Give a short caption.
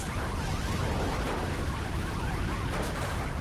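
Hurricane-force wind and driving rain: a loud, steady rush of noise with a heavy low rumble, and brief surges of hiss from gusts.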